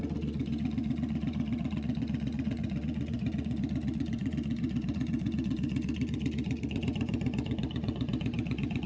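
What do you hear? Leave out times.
Yamaha V-Star 1100 (XVS1100) air-cooled V-twin idling steadily with an even, unchanging beat, freshly started and warming up.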